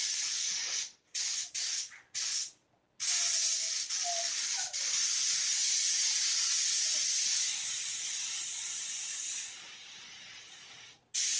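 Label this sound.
spray gun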